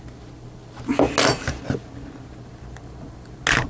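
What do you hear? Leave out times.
Clicks and knocks of hard plastic as the housing of a Renault Laguna key-card reader is handled and pried apart to get at its circuit board.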